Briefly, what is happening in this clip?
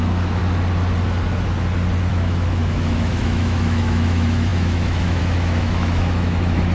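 A vehicle engine running at a steady idle, a constant low hum that does not rev or change.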